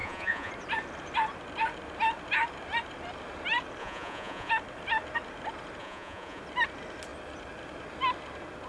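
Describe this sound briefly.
Podenco Orito hound puppies yelping while hunting rabbits: a string of about twenty short, high-pitched yelps at an irregular pace.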